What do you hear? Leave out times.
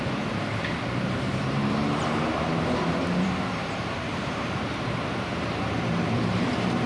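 Steady, distant roar of a Boeing 737's jet engines as the airliner rolls along the runway, with a broad rushing noise throughout.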